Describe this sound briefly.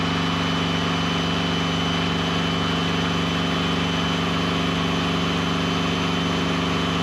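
Kubota engine running steadily at constant speed, driving a belt-driven alternator that is charging batteries under a load of about 65–70 amps.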